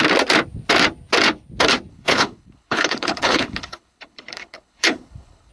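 Footsteps crunching over charred fire debris: a quick, irregular run of sharp crunches that thins to a few faint ones after about four seconds.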